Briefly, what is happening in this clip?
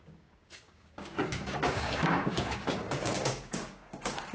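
German shepherd rushing about.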